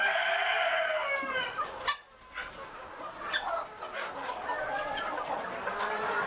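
A White Sultan rooster crows once, a drawn-out call that rises and then falls over about two seconds near the start. After a brief lull the flock clucks and chatters in short calls.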